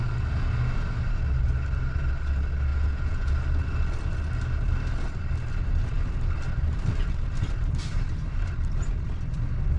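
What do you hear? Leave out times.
Blue Bird school bus heard from inside the cabin while driving: a steady low engine and road rumble with a faint steady whine.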